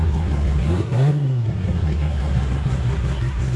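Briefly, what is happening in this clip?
Big-turbo drag car engine running on a chassis dyno.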